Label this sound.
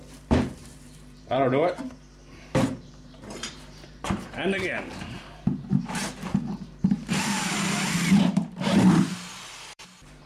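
electric drill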